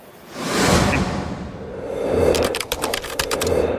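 A swell of rustling noise, then a quick irregular run of about ten clicks from a computer keyboard, cut off abruptly at the end.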